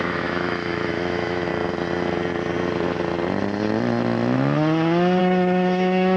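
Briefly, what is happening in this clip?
Model airplane engine passing overhead with a falling pitch.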